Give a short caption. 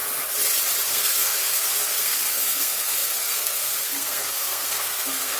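Chopped tomato with onion, ginger-garlic and green chilli sizzling in hot oil in a metal kadhai, a steady hiss, while a wooden spatula stirs it with a few light taps and scrapes against the pan.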